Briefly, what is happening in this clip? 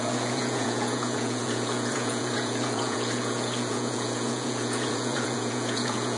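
Water from the filter outlet of a shallow aquarium tank falling into the water in a steady trickling splash, over a constant low hum.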